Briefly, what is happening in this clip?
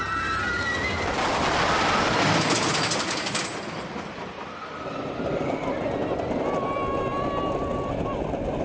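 Roller coaster train running along its track with a steady rush of noise, and riders' voices calling out over it.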